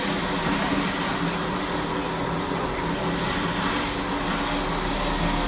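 Engine idling steadily at a constant pitch.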